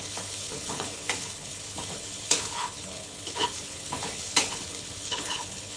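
A metal spatula scraping and clinking against a wok as chicken pieces are stirred, over the steady sizzle of frying oil. The strokes come irregularly, about once a second, some leaving a short metallic ring.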